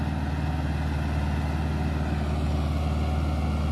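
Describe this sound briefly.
Massey Ferguson 385 tractor's four-cylinder diesel engine running steadily under load while the new tractor pulls a tine cultivator through the soil during its running-in.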